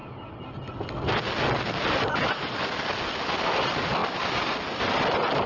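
A car leaving the road and crashing: a loud, rough rushing noise with a few knocks begins about a second in and cuts off suddenly at the end.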